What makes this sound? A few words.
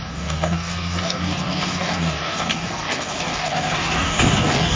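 van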